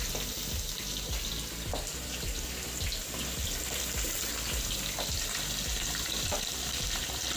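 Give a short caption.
Raw chicken pieces sizzling in hot oil with fried onions in a large aluminium kadhai, a steady frying hiss.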